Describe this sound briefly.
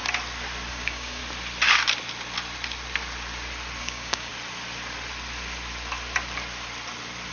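Sharp plastic clicks, single and in quick clusters, as push-button knobs are pressed onto an oscilloscope's switch extenders and the push-button switches are pressed down. Under them runs a steady hiss and a low hum from an old film soundtrack.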